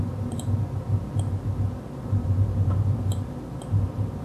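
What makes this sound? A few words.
computer mouse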